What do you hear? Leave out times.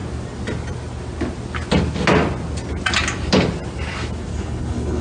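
Denso radiator being lowered and seated into its mounts: light scattered knocks.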